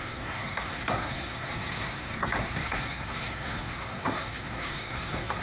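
Pork belly sizzling in a frying pan as a wooden spatula stirs it, with a few short scrapes and taps of the spatula against the pan.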